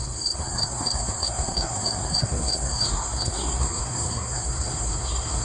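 Crickets chirping steadily, about two chirps a second, over a continuous high insect trill and a low rumble. They sing in the daytime because of the darkness of a near-total solar eclipse.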